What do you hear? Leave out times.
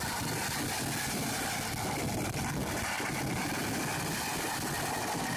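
Loud barrage of vedikettu firecrackers, so many bangs going off at once that they merge into one steady, continuous din.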